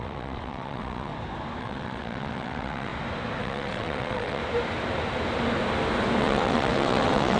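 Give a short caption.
Walt Disney World Mark VI monorail train running along its overhead concrete beam: a steady rumble with a low hum that grows louder as the train approaches and passes.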